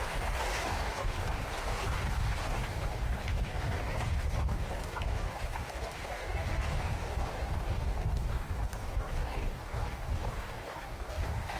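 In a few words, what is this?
lake waves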